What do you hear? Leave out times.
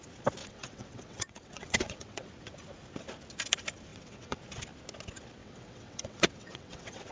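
Hands working on a bench power supply's metal chassis and circuit board: irregular sharp clicks, taps and metallic clinks of parts, screws and tools being handled and fitted.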